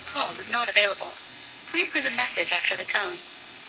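A recorded voicemail greeting speaking over the phone line, with a faint steady hum underneath.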